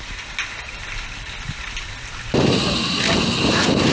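A faint muffled underwater rumble with a few soft clicks. About two and a half seconds in it switches suddenly to louder outdoor sound: wind buffeting the microphone.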